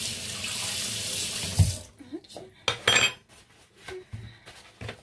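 Water running for about two seconds, ending with a knock. Then a metal spoon clicks and scrapes against a bowl as a coffee scrub mixture is stirred.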